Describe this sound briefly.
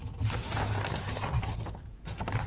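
Paper sleeves and a cardboard box being handled.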